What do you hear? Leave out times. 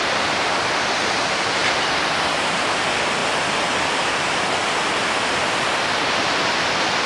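Steady rush of Pecker Falls and the river rapids below it, running high after heavy rainfall.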